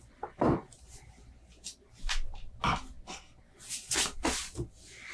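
Handling noises after a pour: a few sharp knocks and clicks as an aluminium beer can and a pint glass are moved and set down on a wooden tabletop, with a short rushing hiss about three and a half seconds in.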